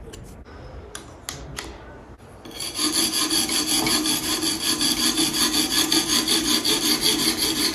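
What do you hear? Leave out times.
Sharpening stone on the arm of a TSPROF K03 guided sharpening system scraping back and forth along the edge of a Damascus steel knife blade.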